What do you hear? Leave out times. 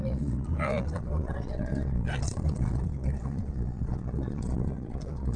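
Steady low rumble of a car's engine and tyres on an unpaved dirt road, heard from inside the cabin.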